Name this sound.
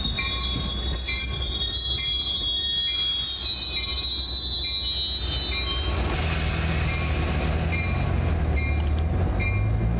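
train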